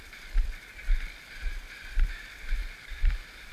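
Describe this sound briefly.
A jogger's running footfalls.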